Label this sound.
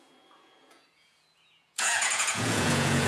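motorcycle engine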